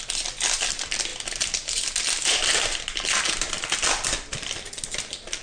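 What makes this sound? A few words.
card pack wrapper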